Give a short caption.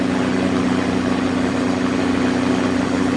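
Quicksilver ultralight's two-stroke engine and propeller running steadily in cruise flight, heard from the open cockpit as a constant drone over rushing air.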